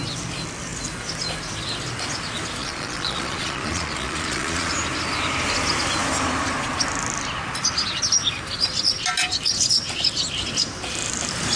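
Small birds chirping in the background, short high chirps scattered throughout and more frequent in the last few seconds, over a steady hiss. A few sharp clicks come about two-thirds of the way through.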